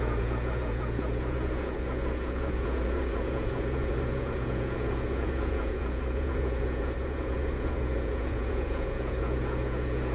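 2002 Suzuki GSX-R1000 K2 inline-four engine running steadily at low revs as the motorcycle rolls slowly along.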